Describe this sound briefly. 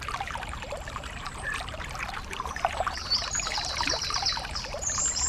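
Outdoor ambience: birds chirping in quick runs of repeated high notes over a steady trickling noise.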